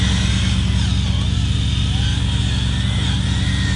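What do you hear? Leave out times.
Radio-controlled Cat construction model running.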